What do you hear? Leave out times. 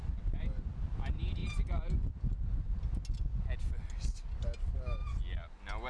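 A man's voice talking, over a steady low rumble of wind on the microphone.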